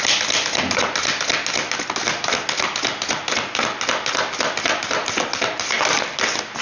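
A deck of oracle cards being shuffled by hand: a rapid run of light card clicks and flutters that thins out and stops near the end.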